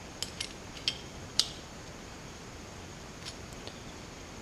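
Steel combination wrenches clicking lightly against an AN hose-end fitting as it is snugged onto braided fuel line: a few faint, scattered metallic ticks, most in the first two seconds and two more about three and a half seconds in.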